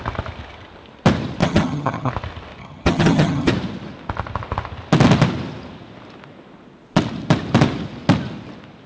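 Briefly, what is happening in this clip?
Fireworks display.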